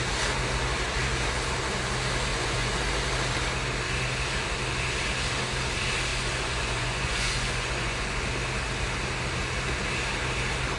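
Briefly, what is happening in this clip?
Hot-air rework station blowing over a phone board's BGA chip.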